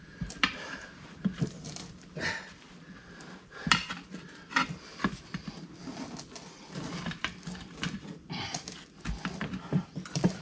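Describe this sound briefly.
Steel tire irons knocking and scraping against a steel tractor wheel rim and the center post of a manual tire-mounting station, in irregular clanks, as a stubborn tire bead is levered onto the rim.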